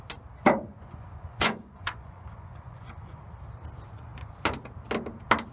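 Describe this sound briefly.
Scattered sharp clicks and taps of a metal hook pick working fasteners loose on the underside of a Toyota Camry's hood, about ten in all, in two loose clusters.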